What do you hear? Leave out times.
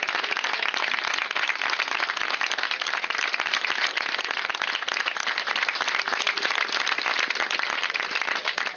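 A small crowd applauding, many hands clapping steadily without a break.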